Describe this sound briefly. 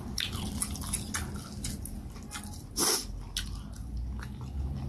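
Close-up chewing and wet mouth sounds of a person eating fufu dipped in peanut soup by hand. Many small clicks and smacks.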